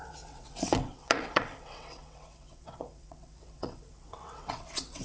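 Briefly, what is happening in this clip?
A cardboard smartphone box being handled and turned over in the hands.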